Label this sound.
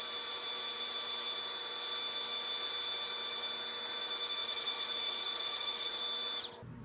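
heat tool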